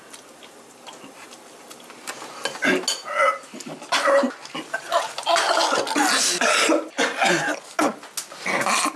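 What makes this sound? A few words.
cough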